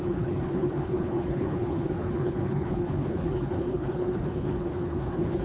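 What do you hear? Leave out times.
Steady cabin noise inside a Boeing 737 MAX 8-200 in flight: the roar of airflow and its CFM LEAP-1B engines with a constant mid-pitched hum.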